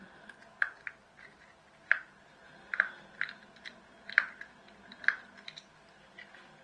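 Precision screwdriver turning small screws out of a plastic toy car: about eight short, sharp clicks and creaks at uneven intervals as the screws turn in the plastic.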